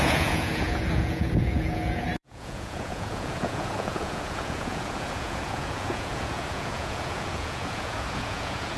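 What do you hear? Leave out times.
Small waves of a calm sea washing onto a sandy shore, with wind on the microphone.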